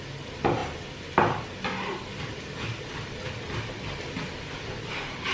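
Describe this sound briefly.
Onion, celery and carrot frying in oil in a pan, a steady sizzle.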